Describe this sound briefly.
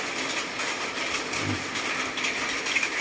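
Steady rain: an even hiss with fine, dense pattering.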